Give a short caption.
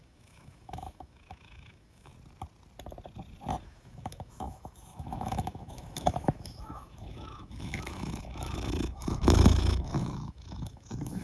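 Domestic cat purring close to the microphone, with rubbing and handling noise as its fur brushes the phone.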